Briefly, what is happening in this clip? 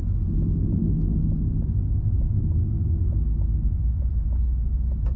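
Ford Mustang GT's V8 engine and exhaust running at a steady cruise, a low drone with road noise, heard from the dashboard.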